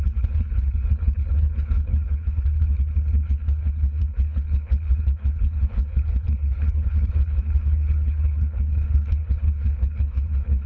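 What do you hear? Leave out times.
A derny's small engine runs steadily at track speed with an even drone, under a heavy low rumble of wind on the microphone.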